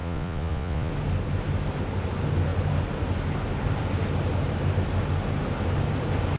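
Steady rush of water with a low machine hum from the aquarium's water-filtration system, growing slightly louder; it cuts off suddenly near the end.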